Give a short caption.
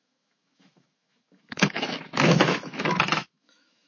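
Broom sweeping the floor close to the microphone.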